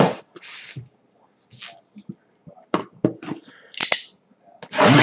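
Handling of a shrink-wrapped cardboard box while its plastic wrap is cut: scattered taps and rustles of plastic and cardboard, a pair of sharp clicks about three and a half seconds in, and a longer rustle near the end.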